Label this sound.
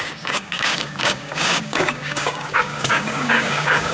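dog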